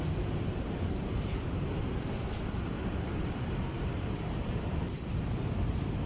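Steady low rumble of city street traffic, with faint clicks now and then.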